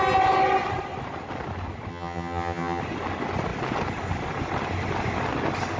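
Diesel train's horn sounds once, for just under a second, then the train runs on with a steady rumble of wheels on the track.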